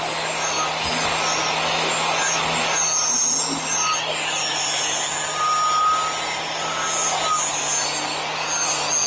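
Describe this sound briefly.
Angle grinder with a flap disc grinding the cutting edge of a steel lawn mower blade held in a sharpening jig: a steady motor whine under a loud, rasping grind.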